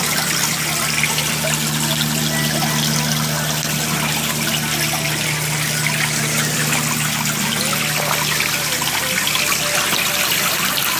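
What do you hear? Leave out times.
Steady trickle of water in a backyard pond.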